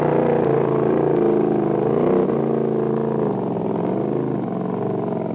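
Motorcycle engine running, its pitch falling and rising again several times as the revs change.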